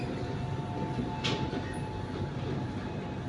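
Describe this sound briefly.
Electric commuter train of Bangkok's SRT Red Line running at speed, heard from inside the carriage: a steady rumble of wheels on the track with a faint steady whine.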